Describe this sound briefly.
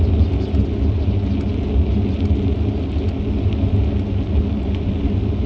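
Steady low wind rumble on an action camera's microphone while riding a bicycle.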